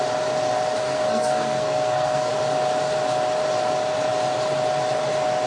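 Refrigeration training unit running: a steady fan whir with a constant pitched hum over it.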